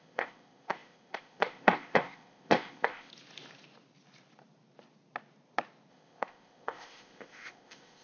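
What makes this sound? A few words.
paper towel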